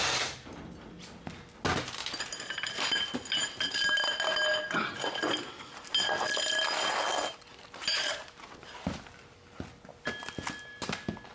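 Steel roller pipes clanking and ringing against each other and the concrete floor as they are handled and set under a machine base. There are several clusters of sharp clinks and knocks, busiest in the middle, and a faint ringing tone near the end.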